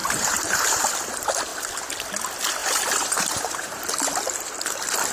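Shallow river water flowing and trickling over a rocky bed, with many small splashes scattered through it.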